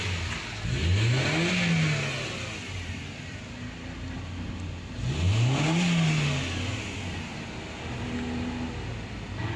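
A motor vehicle engine revving up and dropping back twice, about four seconds apart, over a steady low hum.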